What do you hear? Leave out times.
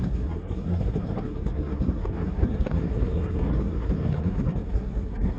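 Steady wind rush over the microphone of a camera carried on a racing bicycle at speed. It is a constant low rumble with no let-up.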